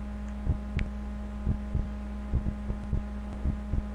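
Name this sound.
computer mouse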